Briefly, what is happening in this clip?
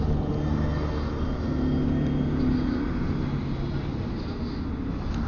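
Motor traffic on a highway.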